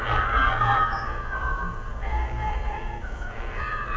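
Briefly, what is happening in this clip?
Gym sound from a basketball game in play: crowd voices and court noise.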